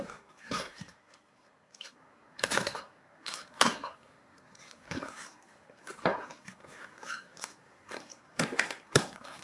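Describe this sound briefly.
Hands handling an anthurium and its potting materials: irregular rustling, crinkling and scraping, with scattered sharp clicks.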